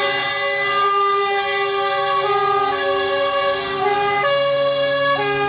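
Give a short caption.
Several truck air horns sounding at once in long, overlapping chords.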